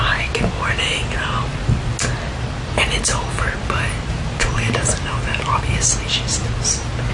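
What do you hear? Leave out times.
A man whispering close to the microphone, breathy words with sharp hissing sounds, over a low steady background hum.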